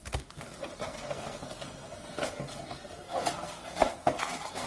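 Cardboard and plastic packaging of a trading card box being handled and opened: irregular rustling, crackling and sharp clicks, busiest near the end.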